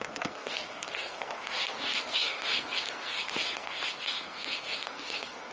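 A person chewing a bite of burger close to the microphone: soft crunching, about two to three chews a second, with a few small clicks.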